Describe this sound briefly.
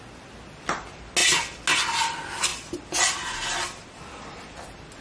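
Plastic dough scraper scraping around the inside of a stainless-steel mixing bowl, loosening soft bread dough, with a few sharp knocks against the metal.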